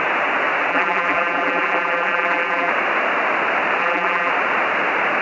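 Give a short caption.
Steady hiss from an ICOM 706 MkIIG radio receiver tuned to HuskySat-1's downlink, cut off above about 3 kHz by the receiver's filter, with no distinct signal tone standing out.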